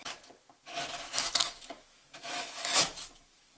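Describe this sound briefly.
Close-up sound of a hand gouge cutting into the wooden boat hull, hollowing it out.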